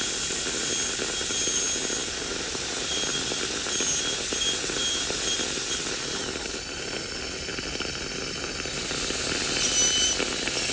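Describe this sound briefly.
High-speed air-turbine dental handpiece whining steadily over a hiss as its bur cuts a plastic typodont tooth during a crown preparation.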